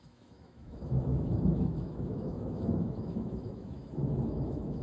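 Thunder: a low rumble that swells sharply about a second in and keeps rolling in waves.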